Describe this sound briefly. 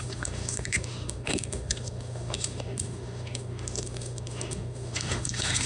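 Close-up chewing and biting on the hard candy beads of a candy bracelet, with irregular crunches and clicks, over a steady low hum.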